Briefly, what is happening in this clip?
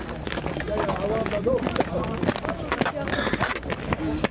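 Young footballers' voices talking among themselves, mixed with many sharp, irregular clicks and slaps throughout.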